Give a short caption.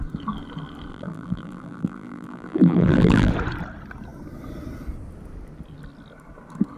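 Scuba diver's breathing underwater.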